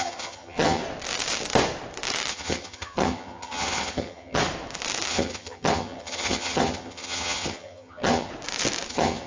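Aerial fireworks shooting up and bursting in a steady series, about eight sharp bangs a second or so apart, each followed by crackling. Voices of onlookers are heard between the bangs.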